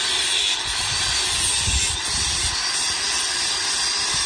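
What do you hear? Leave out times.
Electric angle grinder with an abrasive disc grinding a forged steel cleaver blade: a steady, high, gritty grinding of disc on steel.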